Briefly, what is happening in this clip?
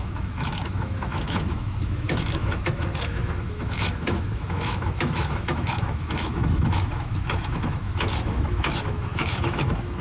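Hand tools working on metal truck parts.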